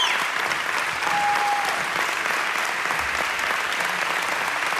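A woman's high, wavering sung note cuts off right at the start, and an audience applauds steadily.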